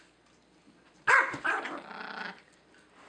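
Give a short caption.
Pomeranian growling and barking in warning, guarding its spot on the couch from a larger dog.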